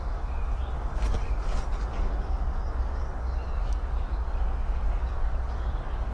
Berlin, Buch, Am Sandhaus - forest edge, former Stasi hospital, birds, Autobahn drone
morning birds /w traffic drone
(remote microphone: AOM5024/ IQAudio/ RasPi Zero/ LTE modem)